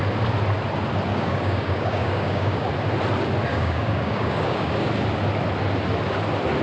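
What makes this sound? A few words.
stream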